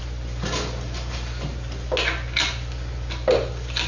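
Handling noise of fuel pickup parts being picked up and moved around on a workbench: several short, sharp knocks and clatters, over a steady low hum.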